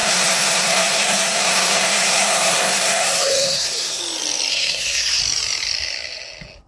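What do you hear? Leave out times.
Corded angle grinder cutting notches into a steel threaded bar, a steady high motor whine over the grinding hiss of the disc on metal.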